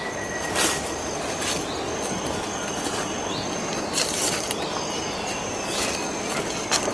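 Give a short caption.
Tropical rainforest ambience: a steady insect hum with a faint pulsing high tone, scattered short bird chirps, and occasional sharp clicks.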